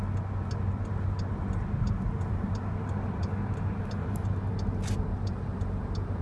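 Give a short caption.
Steady road and engine noise inside a car's cabin at highway speed, a low rumble, with a light, regular ticking running through it.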